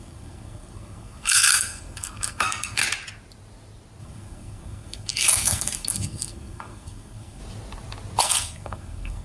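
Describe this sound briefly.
Small plastic pots of glitter and sequins being handled: a series of sharp plastic clicks, rattles and rustles as lids are opened and the contents are tipped and shaken out.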